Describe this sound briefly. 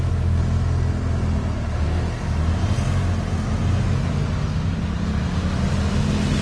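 Quad bike engine revving up and down as it drives through shallow water, with splashing spray.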